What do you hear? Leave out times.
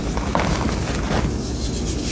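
A hand squeezes and crushes crumbly molded powder chunks, making irregular dry crunches and crackles as pieces break and powder sifts through the fingers.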